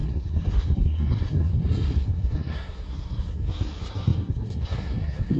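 Wind buffeting the phone's microphone as an irregular low rumble, with faint footsteps on paving from the person walking.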